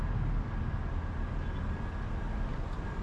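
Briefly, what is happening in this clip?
City street traffic rumbling steadily as vehicles pass.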